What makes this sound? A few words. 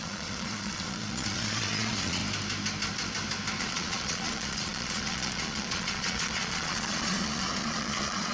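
bulldozer engine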